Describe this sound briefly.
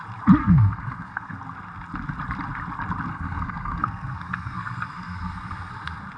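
Underwater ambience on a scuba dive: a muffled low rumble that swells and fades.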